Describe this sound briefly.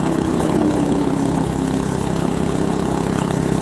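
2016 Honda Super Cub 110's single-cylinder four-stroke engine running through a Kitaco classic down muffler while riding, its pitch shifting with the throttle.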